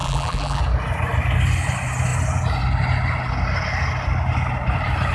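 Combine harvester running as it cuts wheat: a steady low engine drone with a constant layer of machinery noise over it.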